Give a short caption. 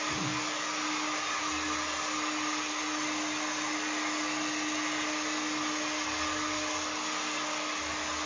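Handheld hair dryer running steadily for the whole stretch, a continuous rush of air over a steady low motor hum.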